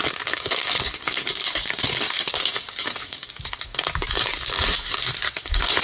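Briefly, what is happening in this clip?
Clear plastic bags of diamond-painting drills crinkling as they are handled and folded: a dense, irregular crackle of many small clicks.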